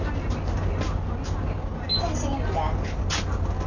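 Low, steady engine and road rumble of a bus on the move in city traffic, with faint voices mixed in and a brief click about three seconds in.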